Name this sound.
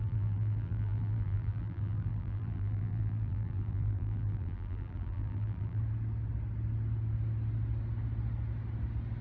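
low hum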